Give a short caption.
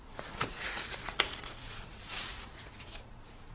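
A folded paper letter being handled and unfolded: a string of short, crisp paper rustles and crackles.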